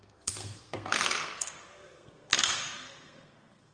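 Loose steel drill bits and a hole saw clinking against each other as they are handled: a few sharp clicks, then two louder metallic clatters about one and two and a half seconds in, each ringing away over about a second.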